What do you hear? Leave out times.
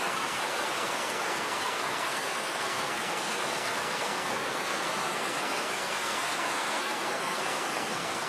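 F/A-18 Super Hornet jet engines giving a steady, loud roar at high power on a carrier flight deck during catapult launches.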